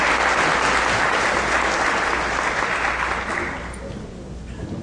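Audience applauding, fading out after about three and a half seconds.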